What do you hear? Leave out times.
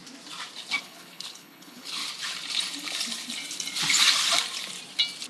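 Hands mixing buckwheat noodles in a wet chili sauce in a stainless steel bowl.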